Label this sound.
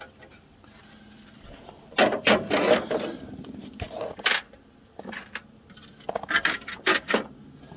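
drill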